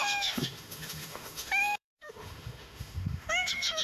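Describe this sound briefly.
Animal calls: many short, clucking calls throughout, with a handful of longer cries whose pitch rises and falls.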